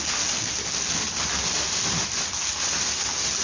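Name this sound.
plastic bag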